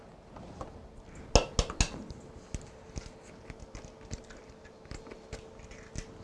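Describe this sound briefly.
An egg cracked on the rim of a mixing bowl.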